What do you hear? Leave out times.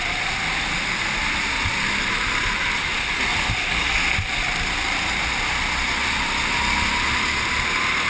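Go-kart motor running at speed, heard from on board the kart, over a dense rush of noise.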